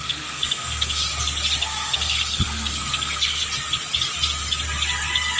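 Small birds chirping: many short, quick calls, with a low rumble that comes and goes underneath.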